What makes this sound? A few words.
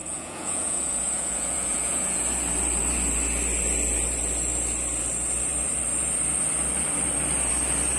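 truck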